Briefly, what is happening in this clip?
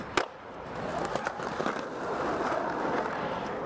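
Skateboard wheels rolling loudly over rough concrete, a continuous gritty roll broken by several sharp clacks of the board's tail and wheels hitting the ground.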